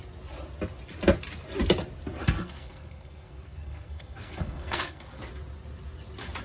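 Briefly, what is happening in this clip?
Kitchen tap running into a stainless-steel sink while a plastic zip-top bag of fish is handled and a metal baking pan is rinsed and moved, with a string of knocks, rustles and clatters.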